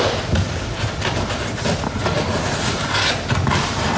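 Grasscloth wallpaper off-cut being peeled away from a double-cut seam: a short rustle of the paper-backed grasscloth at the start, then faint scattered rustles and small clicks as the waste strip is worked free.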